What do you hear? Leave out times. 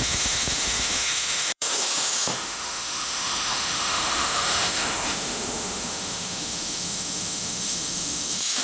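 CNC plasma cutting torch arc hissing loudly as it cuts steel plate. The hiss changes level abruptly a few times.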